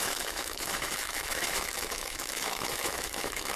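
Thin clear plastic bag crinkling and crackling continuously as hands work at it to open it.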